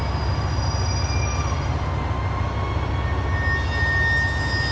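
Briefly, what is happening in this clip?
Tosa Kuroshio Railway 9640-series diesel railcar running in along the platform to stop at its terminus: a steady low rumble, with thin, high brake and wheel squeals coming and going.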